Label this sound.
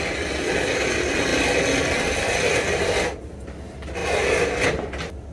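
leather cutter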